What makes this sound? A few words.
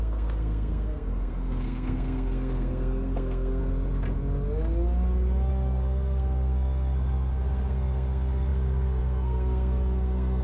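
machinery engine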